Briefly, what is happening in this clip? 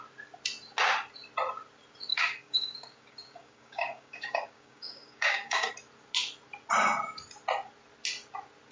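A screwdriver working loose the cover screws of an electric iron: irregular clicks and scrapes of the metal tip in the screw heads.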